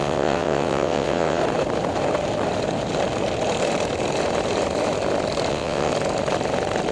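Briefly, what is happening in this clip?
Minibike engines, small four-stroke single-cylinders, running steadily at cruising speed, with wind and road noise from riding mixed in.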